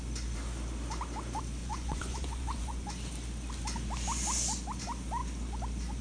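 Guinea pig making soft, short rising squeaks, several a second, in two runs with a brief pause in the middle.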